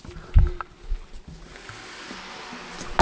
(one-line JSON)
{"title": "Rue du Maquis, Strasbourg, France - Ecole Ampère - Birds at the back of the Schoolyard", "date": "2018-04-06 14:59:00", "description": "Some stork birds at the back of the schoolyard.", "latitude": "48.56", "longitude": "7.78", "altitude": "141", "timezone": "Europe/Paris"}